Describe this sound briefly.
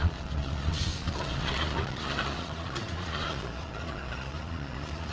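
Volvo tracked excavator's diesel engine running steadily while its demolition crusher jaws bite into and break concrete rubble, with crunching and clattering of broken concrete.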